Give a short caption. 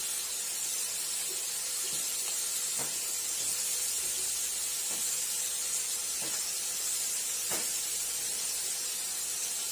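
Crab pieces coated in flour deep-frying in hot oil in a wok: a steady sizzle.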